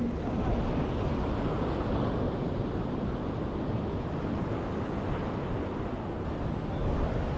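Surf breaking and washing up the sand, swelling in the first few seconds, with a steady rumble of wind on the microphone.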